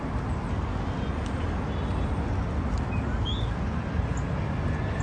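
Metal shopping trolley rolling over car-park tarmac, its wheels giving a steady low rattling rumble, with a few faint clicks.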